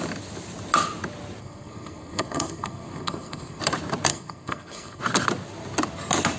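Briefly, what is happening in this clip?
Irregular plastic clicks and taps from hands working the ink-tank caps and covers of an Epson L3210 printer.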